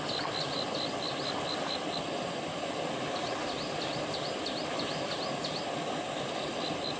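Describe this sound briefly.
Shallow stream water flowing steadily over the stream bed.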